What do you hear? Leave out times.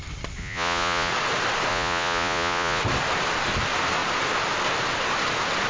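Ember fire crackling with sharp pops under fish grilling on a wire rack.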